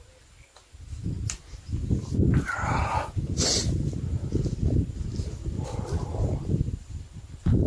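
Wind gusting over the microphone on an exposed mountain slope: an uneven low rumble starts about half a second in, with a stronger hissing gust near the middle.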